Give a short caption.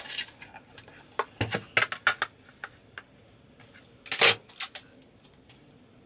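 Scattered light clicks and taps of small objects being handled and set down on a workbench.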